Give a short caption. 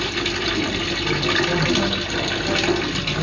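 Water running steadily from a stone fountain's spout, a thin stream splashing onto stone.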